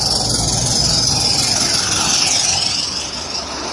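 A G-scale live steam model locomotive and its freight cars rolling past close by on 45 mm track: a steady steam hiss over a low rumble of wheels on rail, loudest a little past two seconds in as the train goes by.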